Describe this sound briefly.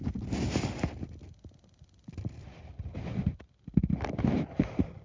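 Handling noise on the microphone of a handheld camera: irregular bursts of rubbing and rustling with low rumbles and scattered sharp clicks and knocks.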